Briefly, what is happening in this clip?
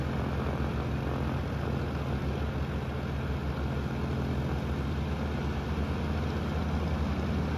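Douglas C-47 transport's twin Pratt & Whitney R-1830 radial engines running at low power with a steady propeller throb as it taxis.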